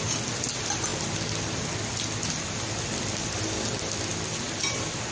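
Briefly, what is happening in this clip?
Meat sizzling steadily on an electric grill plate.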